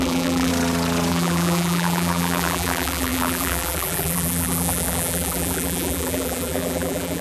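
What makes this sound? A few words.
helicopter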